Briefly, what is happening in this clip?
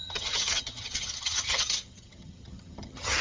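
Metal coins clattering and clinking in several bursts, with a thin metallic ringing after some of the strikes.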